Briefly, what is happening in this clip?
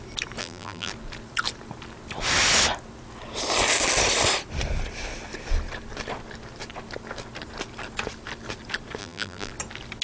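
Close-miked eating of jjamppong, a spicy seafood noodle soup.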